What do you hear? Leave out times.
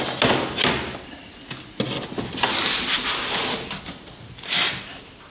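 A rag rubbing and dabbing across a wet sheet of watercolour paper, with rustling of the paper and scattered taps and knocks of tools and the sheet against the table.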